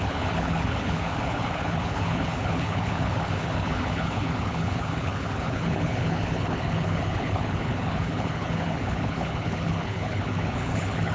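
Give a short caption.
A homemade magnet-coupled machine running: its 12 V DC electric motors and spinning magnet wheels and shafts make a steady mechanical running sound with a low, even hum.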